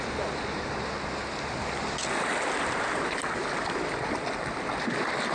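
Small sea waves washing onto a shallow sandy shore: a steady surf hiss that swells for about a second, about two seconds in, with a couple of short sharp clicks.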